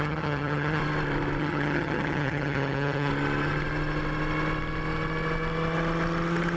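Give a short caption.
2003 Yamaha R1's inline-four engine running hard on track.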